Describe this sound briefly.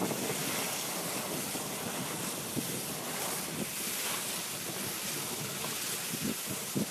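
Dog sled gliding over a packed snow trail: a steady rushing hiss from the runners and wind on the microphone, with frequent small knocks and bumps.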